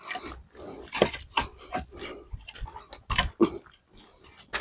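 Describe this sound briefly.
Irregular clicks, knocks and rustling as a carpet-lined wooden speaker cabinet is pulled apart by hand, its felt lining and parts being handled.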